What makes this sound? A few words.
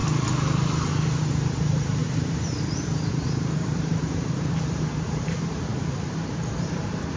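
motor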